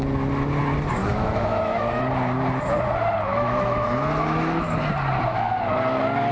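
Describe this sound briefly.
Turbocharged Nissan KA24DET 2.4-litre four-cylinder engine heard from inside a drifting car's cabin, its revs repeatedly rising and falling under hard throttle, with tyres skidding.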